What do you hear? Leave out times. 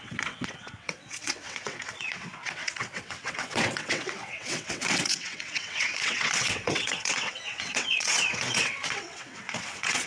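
Clear plastic packing film crinkling and rustling in irregular bursts as it is pulled and torn off a cardboard carton.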